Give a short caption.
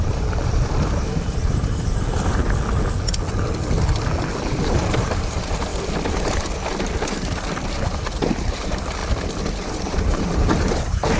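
Wind rushing over the microphone as a Scott hardtail mountain bike rolls down a rocky dirt trail, with tyres crunching over gravel and the bike rattling over bumps.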